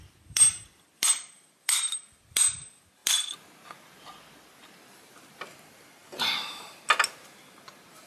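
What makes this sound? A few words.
drill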